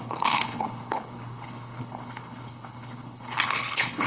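Close-miked drinking from a glass: soft sips and swallows, with a short breathy burst about half a second in. Near the end comes another burst and a sharp click.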